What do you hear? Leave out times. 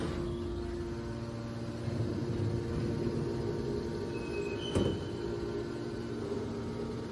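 Electric motors and hydraulic pumps of a hydraulic metal baler running with a steady hum.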